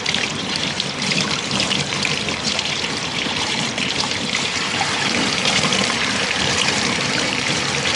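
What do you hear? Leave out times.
Handheld shower sprayer running steadily, its water spraying onto wet hair and splashing into a shampoo basin while fingers work through the hair.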